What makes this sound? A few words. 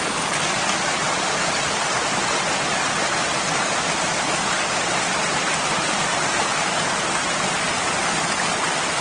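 running water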